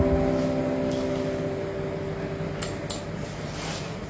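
Acoustic guitar's final strummed chord ringing out and dying away over about two seconds, with a soft low thump just after it starts and a couple of faint clicks near the end.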